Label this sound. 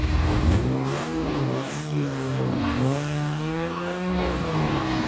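car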